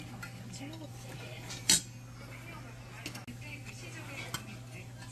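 Metal chopsticks and spoons clinking against stainless steel bowls during a meal, with one sharp clink about one and a half seconds in and a few lighter ones later, over a steady low hum.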